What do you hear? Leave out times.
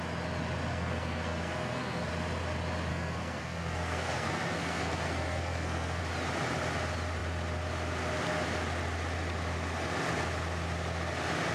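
Small harbour tug's diesel engine running with a steady low drone while it drags a mud harrow along the riverbed.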